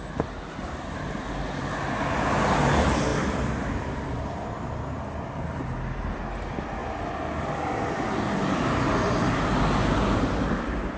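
Road traffic: two cars passing by one after the other, each swelling up and fading away, the first about three seconds in and the second near ten seconds, over a low steady rumble.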